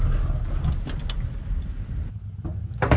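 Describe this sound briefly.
Toyota Tundra pickup engine running as the truck drives through deep snow, with a steady low hum.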